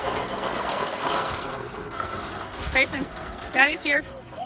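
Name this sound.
wagon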